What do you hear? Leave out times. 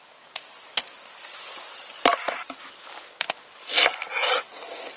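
Knife, and later a cleaver, cutting bell peppers and red onion on a wooden cutting board: irregular sharp taps of the blade on the board.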